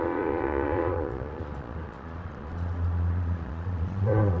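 A train's air horn sounds a chord of several tones, one blast of about a second, then a shorter blast near the end. Underneath, the low rumble of the approaching locomotive builds from about halfway through.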